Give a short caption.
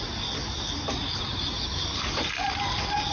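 Outdoor background: a low steady rumble under a thin, steady high hum, with a few faint clicks.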